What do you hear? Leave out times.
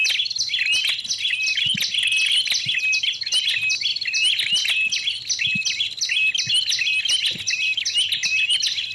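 Tailorbird lure call (olive-backed and ashy tailorbirds) with a dense, unbroken run of sharp, rapid chirps.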